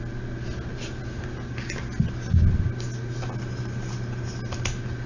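Topps Chrome baseball cards handled in the fingers: light rubbing and sliding of the glossy card stock as one card is moved behind another. There are two short taps a little over one and a half seconds in and a couple more near the end, over a steady low hum.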